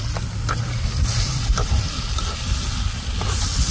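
Masala frying in hot oil in a cooking pot, sizzling steadily, with a few sharp clicks of a spoon against the pot as it is stirred.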